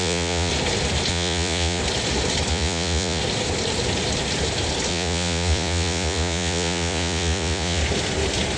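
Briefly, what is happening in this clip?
Heavy rain falling steadily.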